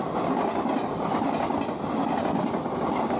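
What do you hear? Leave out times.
WAP4 electric locomotive's horn sounding one long blast as it passes at speed.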